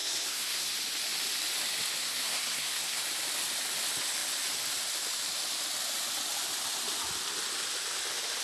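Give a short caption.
Small waterfall falling into a rock pool.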